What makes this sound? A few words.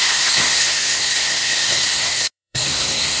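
frying food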